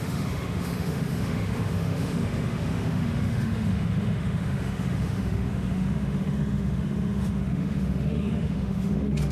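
Steady low rumble of busy street-stall surroundings, with a few light metal clinks of utensils about seven and a half seconds in and again near the end.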